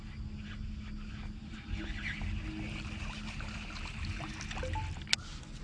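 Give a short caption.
A baitcasting reel being cranked to retrieve a lure.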